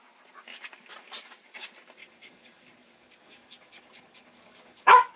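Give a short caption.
A dog barking: short, sharp barks in irregular groups of one to five.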